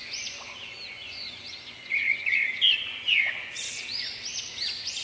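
Birds calling: many short, high chirps that rise and fall, overlapping one another, with a louder run of chattering notes in the middle.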